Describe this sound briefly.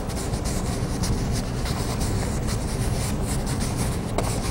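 Bristle paintbrush scrubbing oil paint onto a stretched canvas: faint, quick, scratchy strokes one after another, over a steady low hum.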